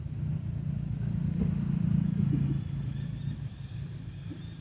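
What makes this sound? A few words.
vehicle engine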